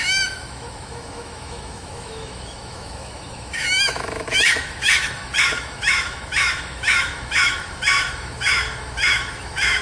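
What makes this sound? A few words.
junglefowl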